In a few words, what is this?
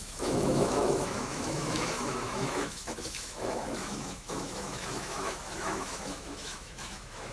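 hose spray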